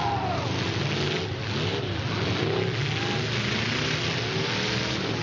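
Several demolition derby cars' engines running and revving together, their pitch rising and falling over and over.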